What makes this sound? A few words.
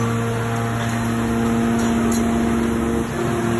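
machinery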